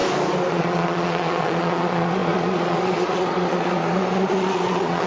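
Race car engines running at speed on the track, a loud steady drone of several cars together.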